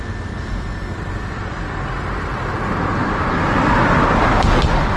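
A road vehicle approaching and passing by, its engine and tyre noise swelling to a peak about four seconds in and then fading, with a couple of sharp clicks as it goes past.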